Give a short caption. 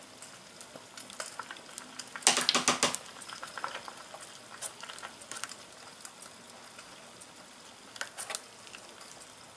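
Soup boiling and sizzling in a small stainless steel pot, a steady faint hiss, broken by sharp metal clinks of the lid and a spoon against the pot.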